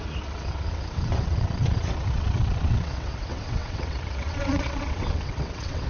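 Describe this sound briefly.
Outdoor ambience.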